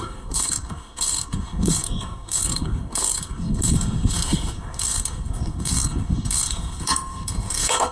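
Ratchet wrench clicking in short bursts, about two a second, as a MacPherson strut's top nut is undone. A few sharp knocks come near the end, one much louder than the rest.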